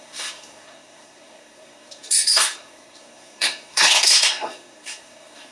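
Short clatters and clinks of kitchen items being handled on a tiled counter over a faint steady hum. The loudest come about two seconds in and again from about three and a half to four and a half seconds in.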